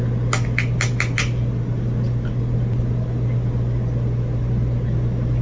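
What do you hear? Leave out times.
Steady low hum of room noise.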